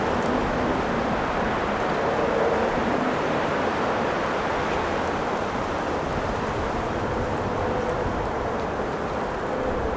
Merrick Park, Bournemouth, UK - Merrick Park ambient wind in trees
20 September 2012, 10:59